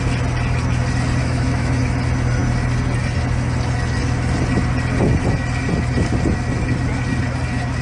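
The fishing boat's engine running steadily, a constant low drone, with faint voices about halfway through.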